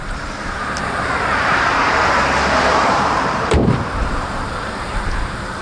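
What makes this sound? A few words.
car bonnet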